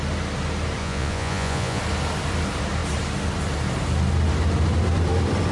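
Cabin sound of a 2008 New Flyer C40LFR transit bus on the move: its Cummins Westport ISL-G natural-gas engine and Allison automatic transmission running under a steady road hum. The low engine note grows louder about three and a half seconds in.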